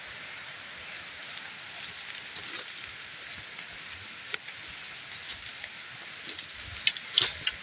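Footsteps pushing through forest undergrowth and leaf litter, with a few sharp snaps and crunches about four and a half seconds in and a cluster near the end, over a steady hiss of forest ambience.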